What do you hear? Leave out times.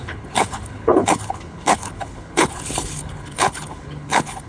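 Chef's knife slicing lemongrass stalks into thin rings on a wooden chopping board, each cut ending in a sharp knock of the blade on the wood, about ten cuts at an unhurried, uneven pace.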